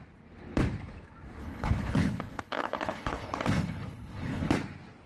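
Aerial fireworks shells bursting overhead in quick succession: a series of sharp bangs, roughly one a second, each with an echoing tail, and a run of rapid crackles in the middle.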